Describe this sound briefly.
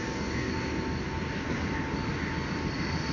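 Sri Lanka Railway M8 diesel-electric locomotive approaching with its train.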